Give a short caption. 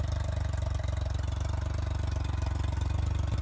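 Honda BF50 four-stroke outboard motor running steadily, test-run after a water pump replacement, with water splashing around its lower unit.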